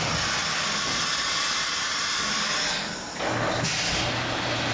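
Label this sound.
CNC mill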